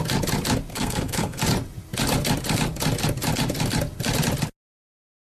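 Manual typewriter keys being struck in a rapid, uneven run of sharp clicks, about five a second, with a short pause a little before halfway; the typing stops about a second before the end.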